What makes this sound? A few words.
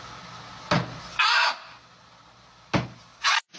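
stick tap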